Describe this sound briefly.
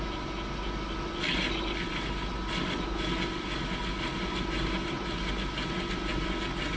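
Myford metal lathe running steadily with a constant motor-and-gear hum, while a parting-off tool is fed in by hand to part off a thin shim. The cut adds an uneven scraping, with a few louder bursts of cutting noise spread through.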